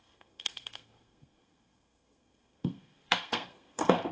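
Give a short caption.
A glass spice jar and a measuring spoon being handled.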